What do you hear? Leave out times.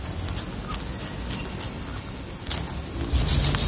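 Partridge silkie hens pecking and scratching in grass and dry leaves.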